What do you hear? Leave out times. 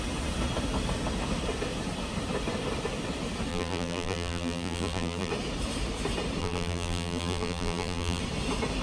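Container freight train passing at speed, its wheels clattering over the rail joints in a steady rhythm.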